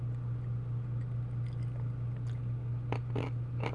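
A person sipping and swallowing a drink from a glass, with a few soft clicks in the second half, over a steady low hum.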